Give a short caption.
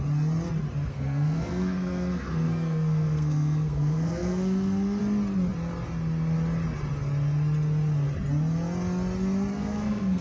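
Nissan 240SX (S13) engine revving hard in quick rises and falls as the car is held in a drift.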